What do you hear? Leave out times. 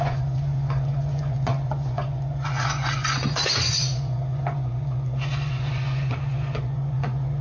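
Metal ladle and utensils clinking and scraping against a stainless steel pot of soup.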